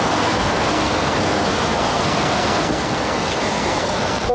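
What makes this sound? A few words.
noise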